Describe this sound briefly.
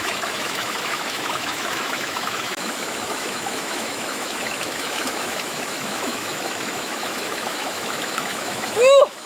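Shallow rocky stream running steadily, water rushing and trickling over stones, with a thin steady high tone above it.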